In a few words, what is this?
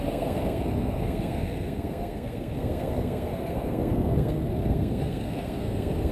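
wind and water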